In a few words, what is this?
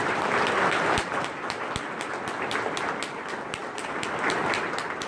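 crowd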